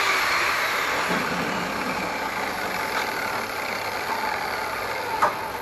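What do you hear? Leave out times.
Angle grinder winding down after a cut through steel tube.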